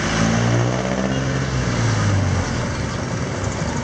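Jeepney's diesel engine running as it drives past close by and pulls away, with a steady low engine note over road and tyre noise.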